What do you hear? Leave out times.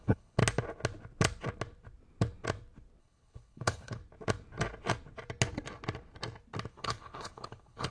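Irregular run of sharp clicks and scratching, handling noise close to the microphone.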